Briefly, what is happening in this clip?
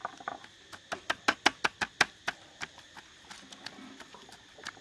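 Hands patting and rubbing a wet, salted raw fish fillet on a stainless steel tray.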